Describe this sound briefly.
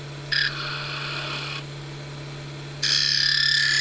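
Wood lathe motor humming steadily while a turning tool cuts the spinning ash blank in repeated passes.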